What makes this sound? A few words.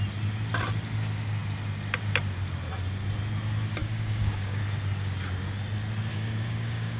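trowel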